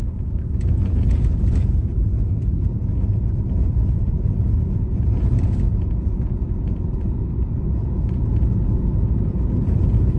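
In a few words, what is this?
car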